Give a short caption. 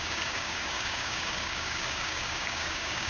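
Steady rush of running water in a garden pond, with a low, even rumble underneath; no frog calls.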